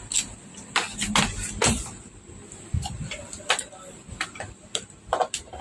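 Scattered light clicks and taps, about a dozen at uneven intervals, from things being handled on the workbench.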